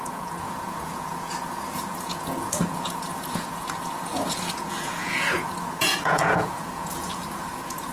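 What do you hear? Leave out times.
Knife and pieces of smoked pork ribs knocking and clicking on a wooden cutting board.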